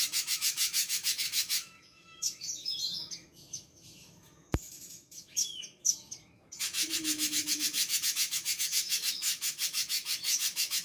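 Blue-winged leafbird (cucak cungkok) singing a parakeet-chatter imitation: two long runs of fast rasping chatter, about nine strokes a second, with a few short varied notes and a single sharp click between them.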